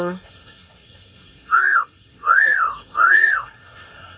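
The end of a long, steady honk, then three short whistled notes about half a second each, each rising and falling in pitch.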